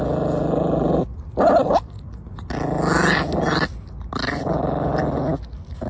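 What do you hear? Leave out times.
Puppy growling over an apple it is chewing.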